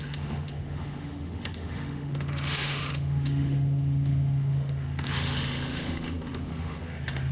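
Boat engine running steadily at low revs, a low hum that swells twice, with scattered small clicks and two short hissing bursts.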